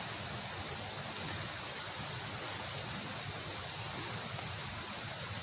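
A steady, high-pitched chorus of forest insects, an unbroken hum with no pauses.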